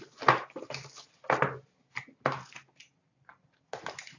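Hands opening and handling a sealed cardboard hockey card box: a run of short, irregular rustling and scraping noises from the packaging.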